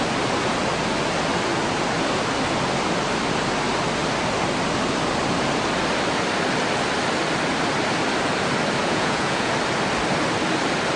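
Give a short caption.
A swollen, silt-laden river in flood rushing past: a steady, unbroken wash of water noise with no let-up.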